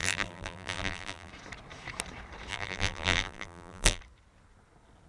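Close handling noise of a handheld camera, with rustling and scraping against the microphone, ending in one sharp click about four seconds in. A steady, even hiss follows.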